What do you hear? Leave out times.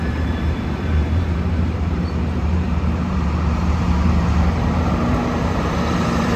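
Diesel engines of John Deere farm tractors running as the tractors drive past one after another at low speed, a steady low engine drone.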